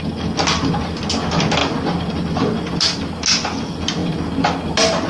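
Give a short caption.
Scattered thunderstorm raindrops tapping on a hard surface: about a dozen sharp, irregular ticks, faint overall.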